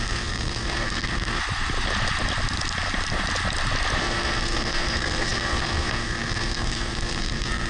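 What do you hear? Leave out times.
Dog sled running on a snow trail: a steady hiss of the runners over the snow, with a fast patter of the dogs' paws and many small clicks and knocks.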